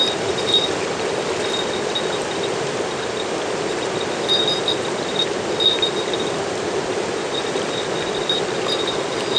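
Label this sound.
river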